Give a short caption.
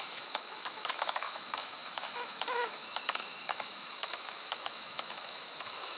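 Steady high-pitched trilling of an insect chorus.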